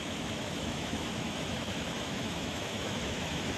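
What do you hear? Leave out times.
Floodwater from a reservoir filled almost to capacity pouring over the crest of the dam's spillway gates: a loud, steady rush of falling water.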